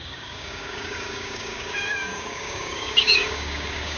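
Stray cats meowing for food: one short meow about two seconds in, then a louder, harsher meow about a second later.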